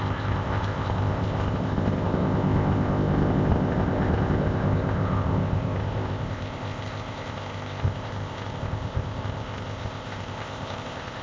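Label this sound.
truck engine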